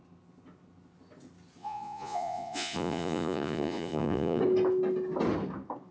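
Door chime of a Tobu 9000-series commuter train sounding two descending notes. A loud rush of air follows as the sliding passenger doors move, ending in a knock.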